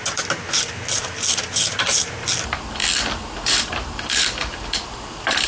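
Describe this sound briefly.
Small ratcheting bit driver clicking as it turns the mounting bolts of a bicycle's hydraulic disc brake caliper.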